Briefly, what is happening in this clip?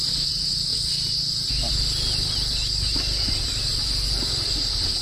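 Steady, high-pitched insect chorus.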